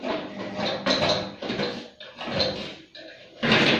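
Irregular rattling and scraping of the metal parts of a gas water heater as its heat exchanger and brass pipe fittings are handled during disassembly, with a louder rattle near the end.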